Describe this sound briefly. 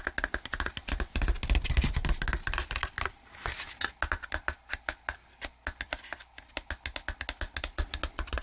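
Close-miked hands handling the speaker's packaging and paper manual.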